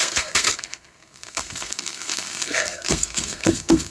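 Clear zip-top plastic bag crinkling as it is handled, with a wet baking-soda-and-salt fake-snow mixture inside. The crinkling stops briefly about a second in, then comes back, with sharper, louder crackles near the end.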